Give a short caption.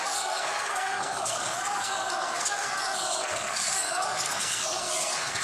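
Basketball being dribbled on a hardwood gym floor during play, repeated bounces echoing in a large hall, over a steady din of voices and sneaker squeaks.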